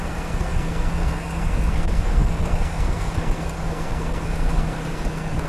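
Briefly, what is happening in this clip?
Cruiser-style motorcycle engine running at a steady pace while riding, its note holding constant with no revving. Heavy low rumble of wind buffeting is underneath.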